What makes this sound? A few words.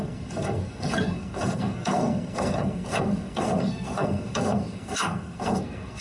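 ratchet wrench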